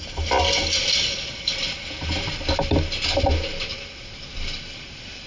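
A few irregular knocks and rattles with rustling noise from a slowly rolling mountain bike and the camera mounted on it. The sharpest knocks come about two and a half seconds in.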